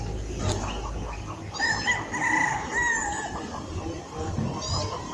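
A rooster crowing once, about two seconds in and lasting about a second and a half, with a short high chirp a few seconds later.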